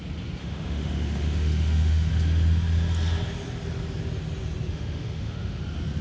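A motor vehicle passing on a nearby road: a low engine rumble that swells for about two seconds from a second in, then fades, leaving a steady low background hum.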